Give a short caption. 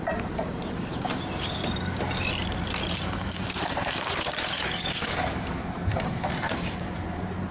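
Clicks, knocks and scrapes of a Paperfox H-500A roller die cutter being worked by hand, as a cover plate is laid on the wooden die board and the board is pushed through the rollers.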